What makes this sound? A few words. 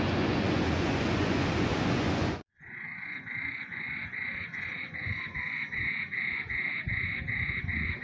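frogs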